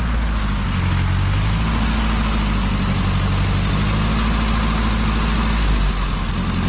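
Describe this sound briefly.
Ford 8N tractor's four-cylinder engine running steadily while it pulls a two-bottom plow through the ground.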